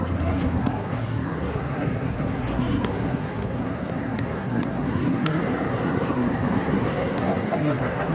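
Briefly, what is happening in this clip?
Street ambience: indistinct voices of people talking in the background over a steady low engine hum from a vehicle, with a few light clicks.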